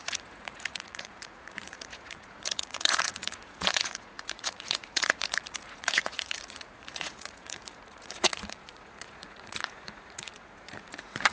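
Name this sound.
footsteps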